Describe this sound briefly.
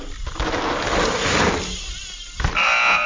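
YT Decoy electric mountain bike ridden fast down a dirt trail.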